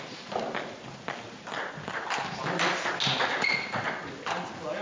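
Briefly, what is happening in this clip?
Celluloid table tennis balls clicking irregularly off tables and bats, with many short knocks throughout, amid players' voices in a hall.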